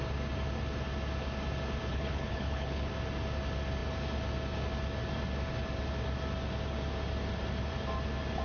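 Helicopter in cruising flight heard from inside the cabin: a steady drone of rotor and engine with a constant high whine over it.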